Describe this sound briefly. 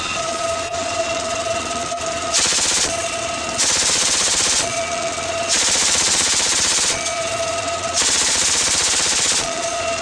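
Door-mounted machine gun on a UH-1Y Venom helicopter firing.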